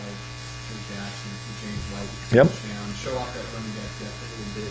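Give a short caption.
A steady low electrical hum under faint, distant speech.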